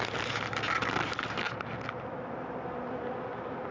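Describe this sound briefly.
Honeybees buzzing steadily around an open hive.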